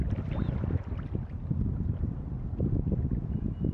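Wind buffeting the microphone: a loud, rough low rumble that goes on throughout, with a faint high chirp about half a second in.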